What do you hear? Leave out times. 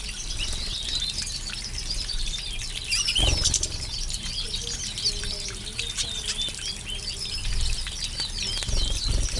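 A flock of goldfinches (major type) chirping and twittering continually, with brief wing flutters and splashes as they bathe in a shallow pool.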